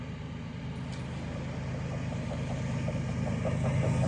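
Diesel locomotives at the head of a BNSF freight train approaching. The low engine rumble grows steadily louder as the train nears.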